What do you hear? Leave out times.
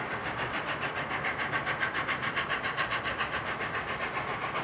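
Peppercorn A1 Pacific steam locomotive 60163 Tornado, a three-cylinder engine, pulling away with its train, its chimney exhaust beating in a quick, even rhythm. The sound grows steadily louder as the locomotive comes closer.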